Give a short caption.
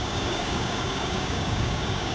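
Steady rush of airflow over the canopy inside the cockpit of an Alisport Silent-in motorglider in gliding flight, its engine stowed, with an uneven low rumble underneath.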